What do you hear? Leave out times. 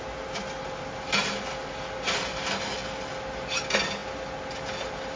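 Slack steel strings of a Yamaha FG-251 acoustic guitar scraping and rattling as they are loosened and pulled off.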